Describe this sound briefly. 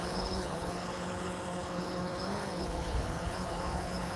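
DJI Phantom quadcopter's motors and propellers buzzing steadily as it flies off the beach.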